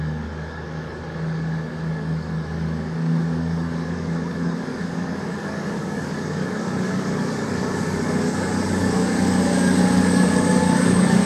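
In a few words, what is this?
diesel train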